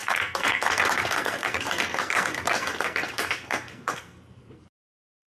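A small group of people clapping, a thick patter of hand claps that thins out after about four seconds, with one last sharp clap before it fades away.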